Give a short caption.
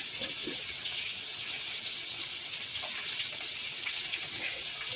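Food frying in a pan, a steady sizzling hiss with a few faint knocks.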